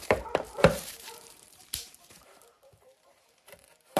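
Trading cards and their packaging being handled: a few sharp taps and light rustles, the loudest about a second in, with a quiet stretch in the middle.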